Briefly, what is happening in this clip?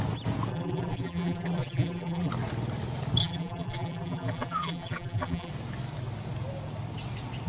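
A motor vehicle passing by.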